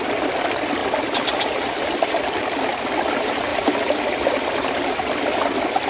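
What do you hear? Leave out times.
Steady rush of running water, as of a small ditch or stream flowing.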